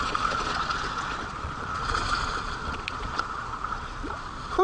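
Steady rushing and splashing of water along the hull of a kayak under way. A loud voice cuts in just before the end.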